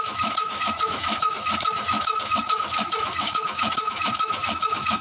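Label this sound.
diesel engine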